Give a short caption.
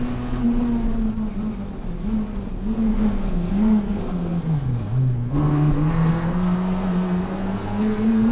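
Renault Clio RS rally car's four-cylinder engine at full racing effort, heard from inside the cabin.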